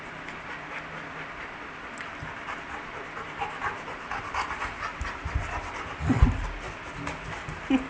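An adult dog and a puppy play-fighting: panting and scuffling, with claws and bodies scratching on a hard floor. There is a single low thump about six seconds in.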